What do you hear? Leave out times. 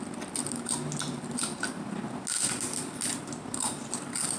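Hard corn taco shells crunching as they are bitten, chewed and broken: a series of sharp crackles.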